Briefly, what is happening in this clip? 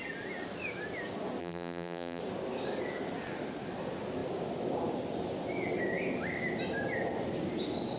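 Wild birds singing in the forest.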